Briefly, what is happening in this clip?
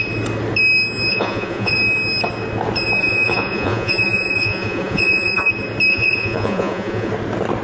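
Wireless alarm control panel beeping its exit-delay countdown right after being armed.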